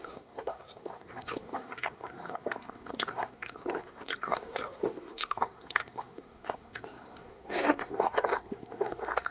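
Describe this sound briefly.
Close-miked chewing of rice and egg curry eaten by hand: a dense run of short, wet mouth clicks, with a few louder bites.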